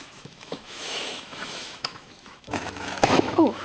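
Box cutter slicing along the packing tape on a cardboard box, a soft hiss with small clicks, then the cardboard flaps being pulled open with louder rustling and scraping near the end.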